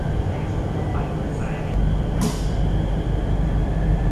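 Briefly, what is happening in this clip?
Inside a Bangkok MRT Blue Line metro train in motion on an elevated track: steady running noise with a faint, slightly drifting electric whine.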